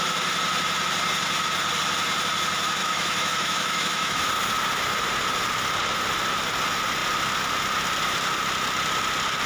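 Band sawmill running, its blade cutting a log: a steady high whine over a constant mechanical din. A low hum drops away about three and a half seconds in.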